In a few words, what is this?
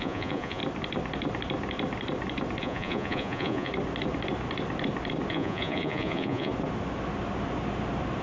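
wind-up toy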